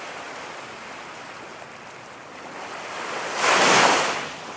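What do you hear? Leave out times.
Ocean surf: a steady rushing wash with four louder wave surges.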